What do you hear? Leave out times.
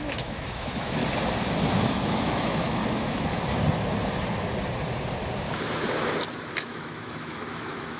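Sea waves washing and breaking on a rocky shore, swelling and easing, with wind buffeting the microphone.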